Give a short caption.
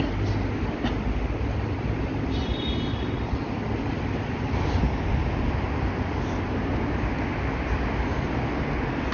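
Steady road traffic on a busy multi-lane boulevard, with car engines and tyres running continuously.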